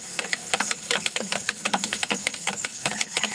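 Knapsack sprayer's small pump running, a rapid uneven clicking over a low hum, as the chemical in the tank is being mixed.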